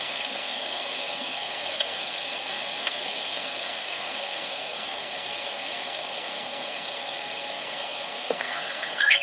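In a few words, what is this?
frying food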